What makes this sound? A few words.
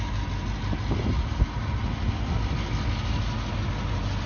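diesel locomotive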